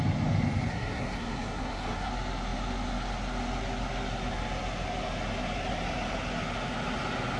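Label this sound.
fire truck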